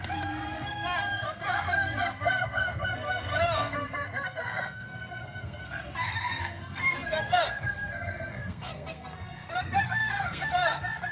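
Many Kokok Balenggek roosters crowing at once. Their long crows, made of many short stepped syllables, overlap continuously, thinning briefly about halfway through and again near the end.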